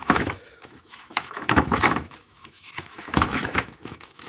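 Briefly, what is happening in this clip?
Stiff painted paper sheets being leafed through and handled.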